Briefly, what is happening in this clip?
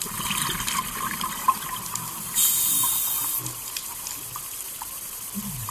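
Scuba regulator breathing heard underwater.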